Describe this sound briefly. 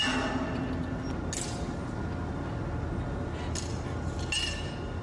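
Crane hook and wire-rope slings clinking and clanking against steel coils as they are rigged for lifting: several sharp metallic hits with a brief ring.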